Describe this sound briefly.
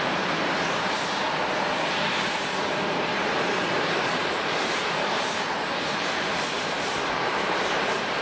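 Jet airliner engines running steadily: a constant rushing noise with a faint high whine that neither rises nor falls.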